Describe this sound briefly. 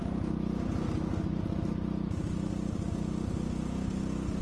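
Portable generator's small engine running steadily under load, with an even hum that does not change.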